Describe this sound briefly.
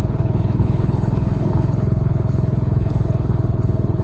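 Car engine running steadily while driving, with road noise.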